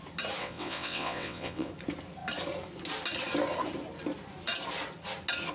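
A metal spoon scraping and clinking against a metal bowl and cooking pot as cut potatoes are scooped into spice paste and stirred, in irregular strokes.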